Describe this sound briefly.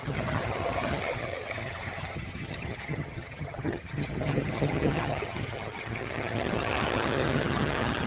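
Small sea waves washing and lapping against shoreline rocks, with wind buffeting the microphone in uneven low gusts.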